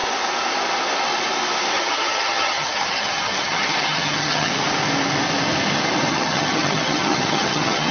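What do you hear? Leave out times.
Rotary hard-surface cleaner with vacuum recovery running over wet brick pavers: a steady, loud hiss of spinning water jets and suction, with a faint whine underneath.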